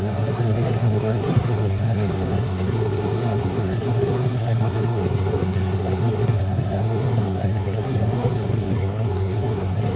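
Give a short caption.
Steady jet engine and airflow drone inside an airliner cabin during the climb after take-off, deep and even.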